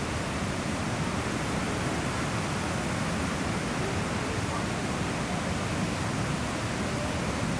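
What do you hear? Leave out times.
Large waterfall and river rapids running high with muddy floodwater, a steady rushing of water over rocks.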